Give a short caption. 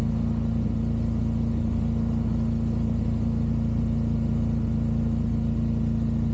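Aprilia RS660's parallel-twin engine through a low-mounted Mivv Delta Race exhaust, heard from the rider's seat while cruising at steady revs.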